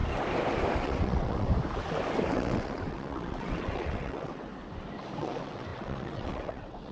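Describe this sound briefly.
Sea waves washing with wind blowing across the microphone.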